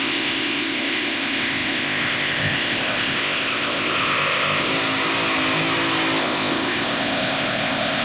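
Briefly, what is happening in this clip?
Supercharged Chevrolet V8 of a modified pulling tractor at full throttle under load.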